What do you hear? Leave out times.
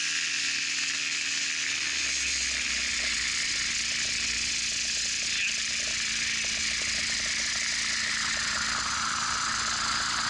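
Paramotor trike's engine and pusher propeller running steadily, with wind rushing over the microphone, on the approach to landing.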